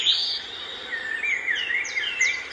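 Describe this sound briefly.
Small birds chirping and calling throughout.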